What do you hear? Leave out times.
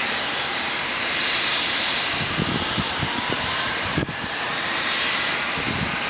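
Airliner jet engine running with a steady rush.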